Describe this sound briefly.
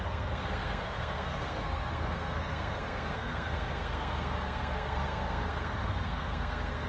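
AM General M923 5-ton 6x6 army truck's diesel engine running steadily under load as the loaded truck pulls uphill.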